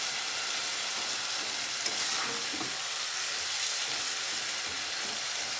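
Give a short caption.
Julienned radish frying in a saucepan, sizzling steadily, with a spatula stirring and scraping through it now and then.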